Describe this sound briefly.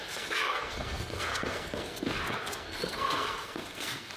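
Heavy strongman sandbags and barrels thudding down onto the floor again and again during a timed loading run, between quick heavy footsteps.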